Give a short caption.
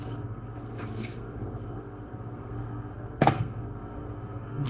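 A metal spoon stirring and scraping a potato and onion mixture in a frying pan.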